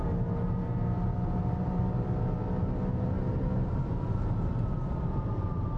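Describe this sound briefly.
Supercharged BMW M3 E92 V8 heard from inside the cabin, accelerating hard through the gears: the engine's pitch climbs and drops back at each of several upshifts.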